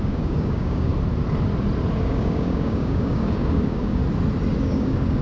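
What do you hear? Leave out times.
City road traffic on wet pavement: car and motorcycle engines running and passing, over a steady low rumble.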